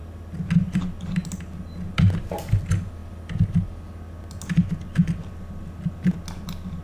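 Computer keyboard keys and mouse buttons clicking in short, irregular taps as someone works at a desk, over a faint steady low hum.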